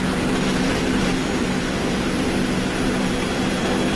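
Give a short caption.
Steady whir of a running exhaust blower, with a low hum and a faint high whine.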